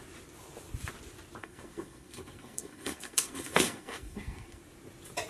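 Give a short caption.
Cardboard box being handled and opened: scattered rustles, scrapes and sharp knocks as the top flaps and tape are worked open.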